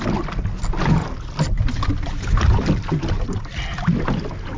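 Deck and water sounds on a small fishing boat at sea: an uneven low rumble with scattered knocks and clatter.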